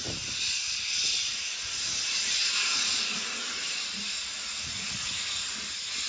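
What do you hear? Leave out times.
Steam locomotive hissing as steam escapes, a loud hiss that swells and fades several times.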